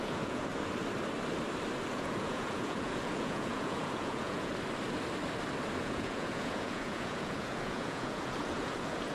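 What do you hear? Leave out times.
Rushing river water.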